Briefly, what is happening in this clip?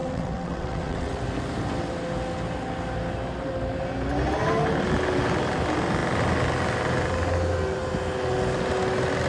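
Cat 289D compact track loader's four-cylinder turbodiesel engine running as the machine drives and turns.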